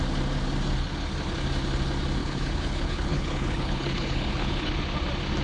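Fire-service aerial ladder truck's diesel engine running steadily to power the raised ladder platform, its low note shifting slightly about a second in.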